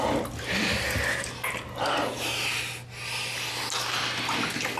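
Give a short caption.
Two people kissing: irregular wet lip smacks with breathing between them.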